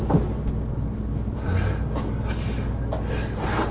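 A sleeping dog snoring noisily, with rasping breaths about every two seconds and a short, sharp snort near the start.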